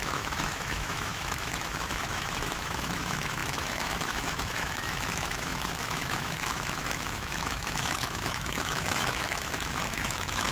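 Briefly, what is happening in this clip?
Steady rain falling on a wet concrete rooftop.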